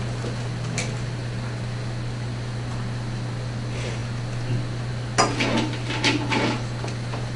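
Clinking and clattering of glassware and containers being handled on a lab bench, a single click early and a burst of clatter near the end, over a steady low room hum.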